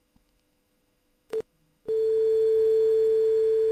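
Steady pure tone from a virtual-lab resonance-tube simulation, sounding as the raised tube's air column comes into resonance with the 320 Hz tuning fork. A short blip about one and a half seconds in, then the loud tone sets in about two seconds in and holds.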